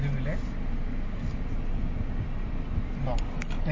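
Steady low rumble of a car driving, heard from inside the cabin: engine and road noise, with a few faint clicks near the end.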